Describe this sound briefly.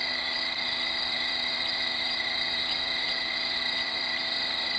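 Steady night chorus of crickets, a continuous high trilling that does not change.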